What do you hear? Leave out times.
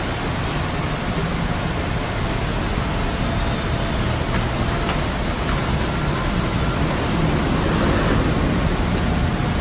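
Steady rushing noise of brown floodwater flowing at a river water gate.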